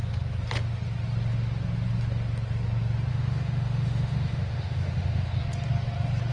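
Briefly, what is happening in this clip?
Puppies knocking and dragging a plastic tub about on grass: scattered light clicks.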